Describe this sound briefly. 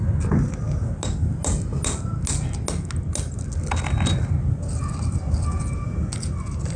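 Metal pestle pounding chunks of fired clay pot in a small stone mortar.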